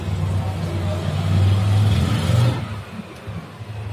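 A road vehicle passing by: a low rumble that builds for about two and a half seconds and then fades away.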